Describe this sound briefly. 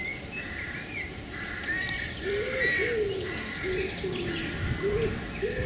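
Songbirds chirping and trilling throughout.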